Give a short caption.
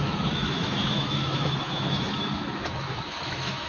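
A motor vehicle's engine running close by over street noise.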